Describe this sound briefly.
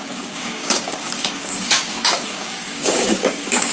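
Small cardboard product box being handled for opening.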